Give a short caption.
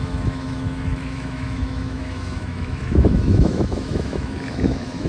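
A small gas engine drones steadily at a constant pitch.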